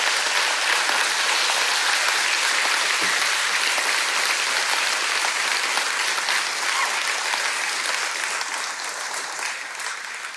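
Congregation applauding, a steady sustained clapping that tapers off and dies away near the end.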